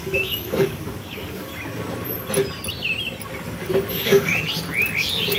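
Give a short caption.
Small birds chirping in short, quick calls with a few thin falling whistles.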